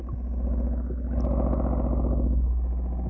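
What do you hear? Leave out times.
Splashing and water sloshing at the surface.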